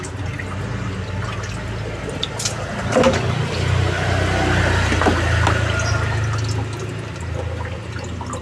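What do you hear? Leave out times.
Water being poured into a car radiator's filler neck, splashing and dripping as it runs straight out through a leaking water pump. A few small knocks are heard.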